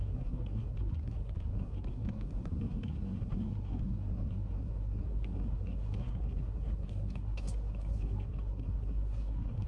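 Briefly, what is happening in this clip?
Beechcraft Bonanza's engine idling, heard from inside the cabin as a steady low rumble while the plane rolls out along the runway after landing.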